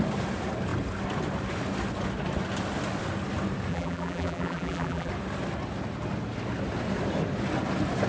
Crossing the Rhine with the ferry boat "Piwipper Fähre"
soundmap NRW
topographic field recordings and soundscapes